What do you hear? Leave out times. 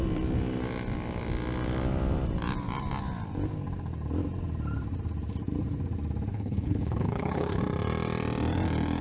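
Motorcycle engines across several riding clips.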